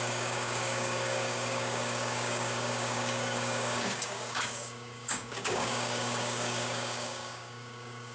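Metal lathe running with a steady hum as the chuck spins. About halfway through come several sharp clicks and knocks as the spindle is stopped, and the running sound drops lower near the end.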